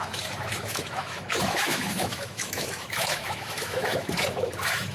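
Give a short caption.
Sea water lapping and splashing irregularly against the hull of an outrigger boat at rest, with some wind on the microphone.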